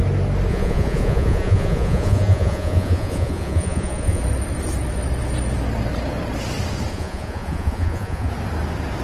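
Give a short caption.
Street traffic.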